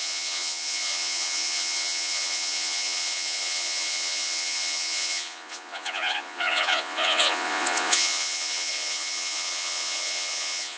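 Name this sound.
angle grinder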